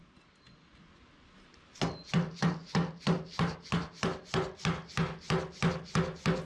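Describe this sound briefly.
Wide framing chisel driven by hand into the waste of a chain-cut mortise in a timber beam.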